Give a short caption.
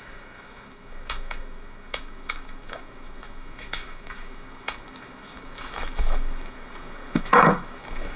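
Packaging being torn and crinkled by hand.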